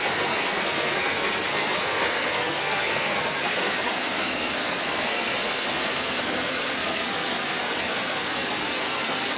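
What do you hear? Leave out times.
Heavy railway track maintenance machinery running: a steady, dense mechanical noise without breaks.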